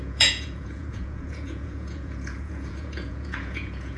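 Cutlery clinks once against a plate about half a second in. Faint small clicks follow over a steady low hum.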